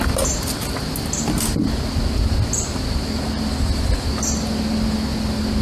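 Water bubbling and popping around a hot perforated steel casting flask quenched in a wheelbarrow of water as its plaster investment breaks up, with scattered small clicks and one louder thump about two seconds in. A steady high insect drone runs underneath.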